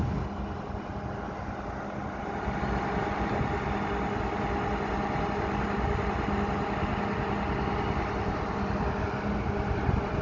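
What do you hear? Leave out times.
ZT-18 horizontal directional drilling rig's engine running steadily as the rig works its drill rod.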